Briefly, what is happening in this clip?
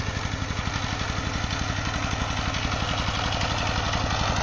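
Walking tractor's single-cylinder diesel engine chugging steadily under load while its rotary tiller works the soil.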